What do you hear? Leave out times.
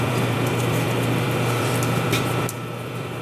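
Lathe coolant pump running with a steady electric hum while a flood of coolant pours and splashes into the chip pan.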